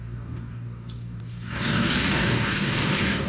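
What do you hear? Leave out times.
Frosted-glass sliding shower door rolling open along its track.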